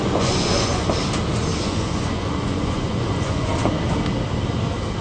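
Stockholm metro (tunnelbana) train running, heard from inside the carriage: a steady rumble of wheels on rails with a few sharp clicks from the track.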